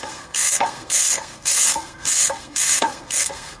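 Stiff bristle brush scrubbing a degreaser-wet bicycle cassette in quick back-and-forth strokes, a hissy scrubbing swish about twice a second, seven strokes in all.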